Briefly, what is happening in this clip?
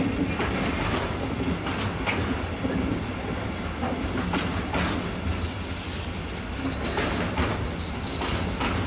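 Container wagons of a freight train rolling past, wheels clattering over the rail joints.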